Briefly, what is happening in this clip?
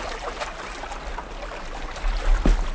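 Small sea waves lapping and trickling among shoreline rocks.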